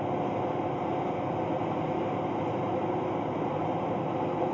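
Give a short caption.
City bus running on the road, heard from inside the cabin.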